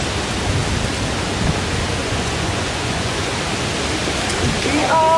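Steady outdoor background hiss with no distinct events. Near the end a woman's voice begins singing one long, loud, wavering note.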